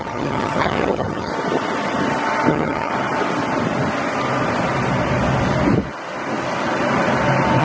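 Small passenger boat's engine running steadily under way, with a thin steady whine over the engine and water noise, and wind on the microphone. The sound drops briefly about six seconds in.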